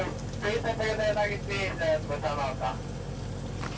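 A man's voice, drawn-out and hesitant, for about the first two seconds over a steady low hum, then a sharp click at the end.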